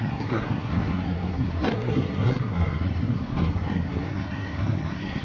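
Auto-rickshaw's small engine running under way, a steady low rumble with road noise, heard from inside the open cabin. A brief knock about one and a half seconds in.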